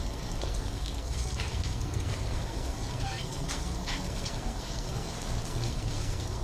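Steady low rumble of distant lawn-care engines, with a few faint ticks on top.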